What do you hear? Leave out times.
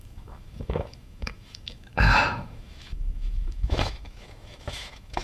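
A yerba mate gourd with a metal straw being handled: soft crunches and scrapes of the dry yerba.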